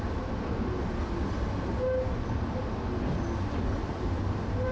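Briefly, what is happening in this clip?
Electric passenger train running, heard from inside the car: a steady low rumble of wheels and running gear, with brief faint squeals now and then.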